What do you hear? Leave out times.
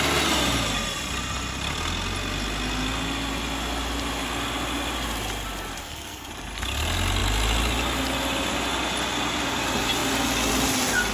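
Caterpillar 434E backhoe loader's diesel engine working under load while it pushes and tips soil with its front bucket, its speed rising and falling in repeated surges.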